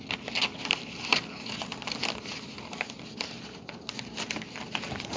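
Clear plastic bags crinkling as they are handled, an irregular run of crackles and rustles.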